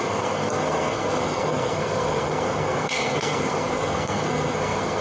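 Steady background hum in a small room, with a faint click about a second in and two sharp clicks close together about three seconds in.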